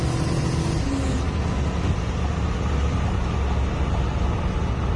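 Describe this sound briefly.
Camaro Z28's LT1 5.7-litre V8 with an aftermarket Comp cam, heard from inside the cabin.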